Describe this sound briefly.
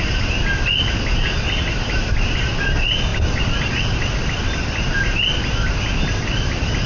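A steady chorus of small animal calls.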